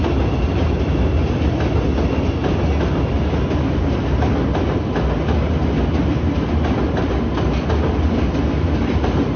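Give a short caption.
CTA 'L' rapid-transit train running on the tracks: a steady, loud rumble with wheel clatter.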